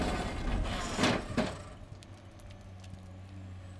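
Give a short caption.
Caterpillar excavator's rock-breaking attachment working against a calcified rock layer.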